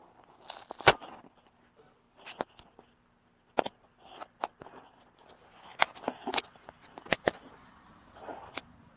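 Sharp knocks and clicks, about nine scattered irregularly, the loudest about a second in, over a faint steady hum.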